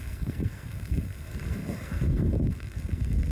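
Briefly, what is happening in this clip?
A gloved hand strikes a shovel blade lying on top of an isolated snow column in an extended column test.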